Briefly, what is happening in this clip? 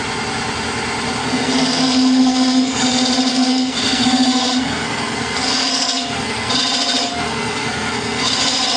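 Wood lathe running with a steady hum while a skew chisel cuts through black paint on the spinning oak blank down to bare wood. Each cut is a scraping hiss, in several short passes.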